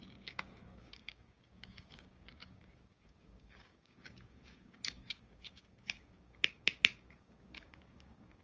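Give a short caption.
Light, scattered clicks and taps of small plastic toy pieces being handled during unpacking.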